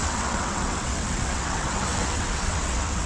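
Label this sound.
traffic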